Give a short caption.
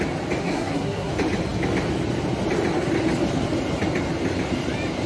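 Passenger train coaches rolling past at close range: a steady rumble of steel wheels on rail with repeated clicking as the wheels cross the rail joints.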